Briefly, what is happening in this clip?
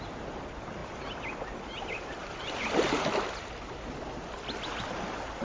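Surf washing onto a beach.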